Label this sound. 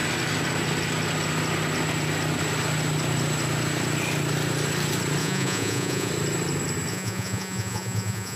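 ambience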